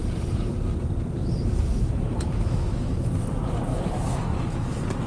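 Cabin noise of a 2015 Subaru Legacy on the move: a steady low road and engine rumble, with a drone that the owner puts down to bad wheel bearings.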